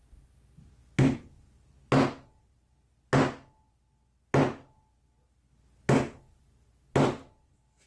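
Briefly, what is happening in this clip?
Tack hammer striking a paint-covered hard panel.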